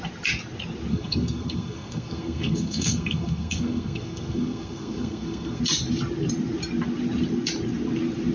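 Shellfish shell being cracked and peeled by hand and chewed, giving a few sharp crackling clicks a second or two apart, over a faint low steady hum.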